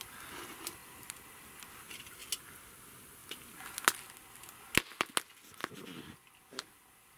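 Wood campfire crackling and popping with scattered sharp clicks, and a few louder knocks and clatter about three and a half to five seconds in as the burning logs are poked with metal fire tongs.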